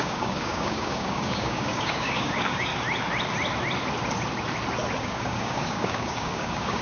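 Steady outdoor ambience with a bird singing a quick run of short rising notes, about five a second, starting about one and a half seconds in and lasting about two seconds.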